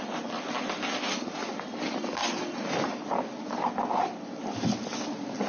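Cardboard carton and plastic wrapping rustling and scraping as the speakers are pulled out of the box, with scattered clicks and knocks, the sharpest about two seconds in.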